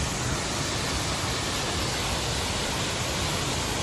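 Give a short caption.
Waterfall pouring over a rock ledge into a plunge pool.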